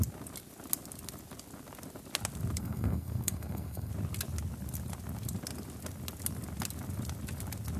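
Wood fire burning in a fireplace: scattered sharp crackles and pops over a low, steady rumble of flame. The rumble drops back for a moment a second or so in, then picks up again.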